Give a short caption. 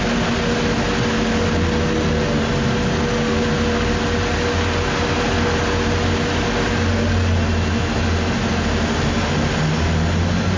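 ZiU-683B trolleybus under way.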